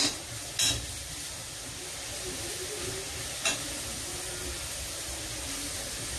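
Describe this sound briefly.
Mushrooms sizzling in a frying pan as a utensil stirs them.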